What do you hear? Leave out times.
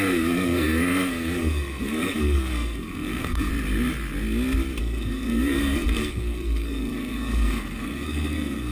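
KTM 200 two-stroke dirt bike engine revving up and down without pause as it is ridden over rough trail, with a few sharp knocks along the way.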